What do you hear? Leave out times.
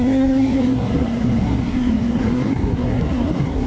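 Sport motorcycle's inline-four engine running at steady high revs while cruising.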